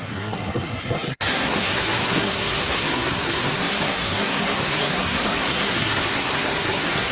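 Steady rushing noise of a large shopping-mall atrium, with an indoor water fountain and a distant crowd. It starts at a hard cut about one and a half seconds in, replacing quieter outdoor street noise.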